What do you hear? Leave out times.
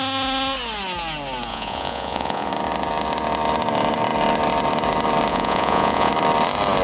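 Small two-stroke engines of 1/5-scale gas RC cars revving up and down in short blips.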